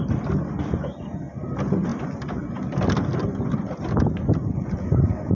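A vehicle riding over a rough, unpaved sandy road: continuous rumble with scattered rattles and knocks from the bumpy surface.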